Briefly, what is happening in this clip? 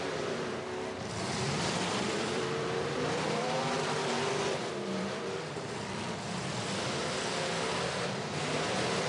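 Several demolition derby cars' engines revving hard and dropping back, their pitches rising and falling over one another, with occasional sudden crunches as the cars hit.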